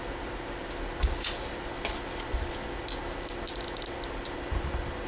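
A scatter of small sharp clicks and taps: two louder ones a little over a second in, then a run of lighter ones over the next few seconds.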